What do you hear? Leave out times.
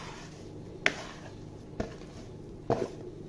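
Plastic mixing bowl upturned on the worktop, knocking softly a handful of times and scraping as sticky bread dough is worked out of it.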